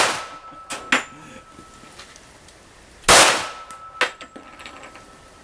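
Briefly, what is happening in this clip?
Smith & Wesson M&P45 pistol firing .45 ACP rounds.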